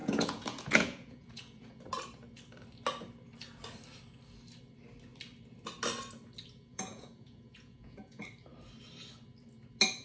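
Metal chopsticks and a spoon clinking and tapping against a stainless steel bowl and pot in a string of scattered taps. The sharpest clinks come about half a second in and near the end.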